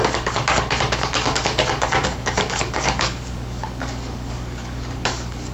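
A Cigano fortune-telling card deck being shuffled by hand: a quick run of soft card clicks for about four seconds, then it stops, with one more click near the end.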